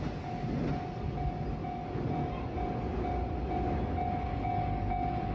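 Japanese railway level crossing warning bell starts just after the beginning and rings steadily at about two strokes a second, over a low background rumble. The bell signals that a train is approaching the crossing.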